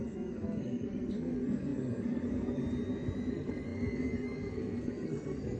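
Model jet turbine engine running: a steady rushing roar with a thin high whine that climbs slowly in pitch, as the turbine spools up.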